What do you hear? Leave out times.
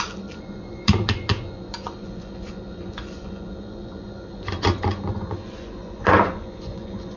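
Metal spoon clinking and scraping against a bowl and plate while refried beans are spooned onto sopes, in a few short clusters of light clicks.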